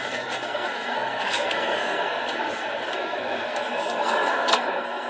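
Steady noise inside a car cabin, an even rush with a faint hum under it. There is a faint click about four and a half seconds in.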